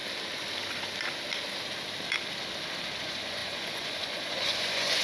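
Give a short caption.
Spice paste sizzling in hot oil in an aluminium wok, with a few sharp clicks of a spatula scraping chili paste from a bowl and knocking the pan.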